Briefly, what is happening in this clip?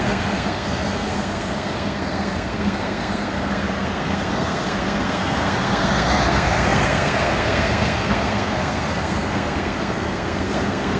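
Autorack freight cars of a fast-moving train rolling past.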